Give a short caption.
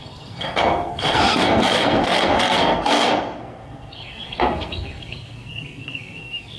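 Power driver running screws through corrugated metal roofing in several short bursts.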